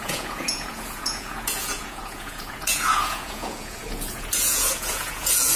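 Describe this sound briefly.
A metal spatula clinking and scraping against a metal kadai as a thick curry is stirred.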